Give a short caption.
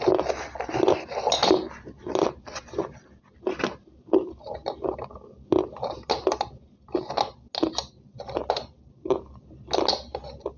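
Eating close to the microphone: repeated crunchy bites and chewing.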